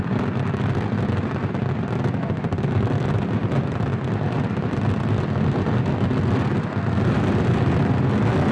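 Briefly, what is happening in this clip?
Kerala temple-festival fireworks (vedikkettu) going off at full intensity.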